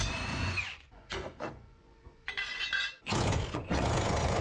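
Milwaukee cordless impact wrench hammering on the rear subframe bolts in two bursts: one through the first second that winds down with a short falling whine, and a longer one from a little over three seconds in to the end, with a few light metal clinks between them.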